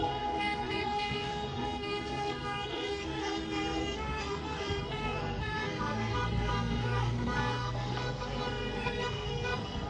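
Several car horns honking at once, long held blasts overlapping one another over the noise of slow-moving traffic: football fans honking in celebration.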